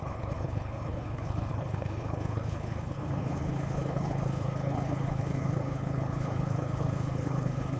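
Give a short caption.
Yamaha XSR 155's single-cylinder engine and exhaust while riding.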